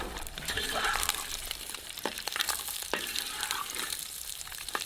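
Whole shallots tumbling off a steel plate into hot coconut oil in a clay pot and sizzling, then stirred, the long spatula scraping and knocking against the pot a few times over the steady frying hiss.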